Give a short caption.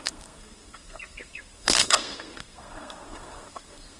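Umarex Ruger 10/22 .177 CO2 air rifle firing pellets in semi-auto.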